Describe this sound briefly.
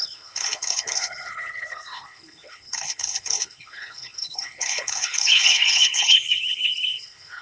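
Several birds calling and chirping.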